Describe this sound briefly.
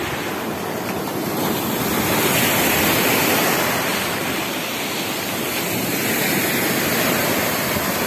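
Sea surf breaking and washing up a pebble beach.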